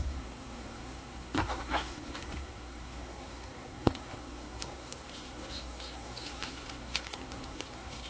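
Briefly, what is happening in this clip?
Hands handling embroidery materials on a wooden tabletop.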